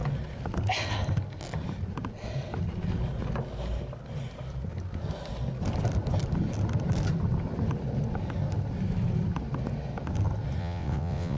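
Gravel bike rolling over a dirt trail: an uneven low rumble of the tyres and frame vibration, with many small clicks and rattles from loose dirt and the bike's parts.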